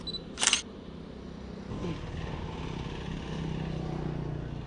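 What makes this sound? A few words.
camera shutter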